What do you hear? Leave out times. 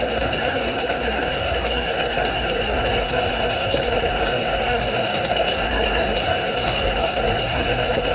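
Model Dolbeer steam donkey engine running steadily, winding in a log on its winch cable.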